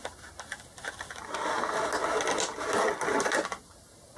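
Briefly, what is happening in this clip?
Clear plastic packaging of an action-figure box being handled as the inner plastic tray is slid out of the cylindrical tube: irregular sharp plastic clicks and scraping rustles.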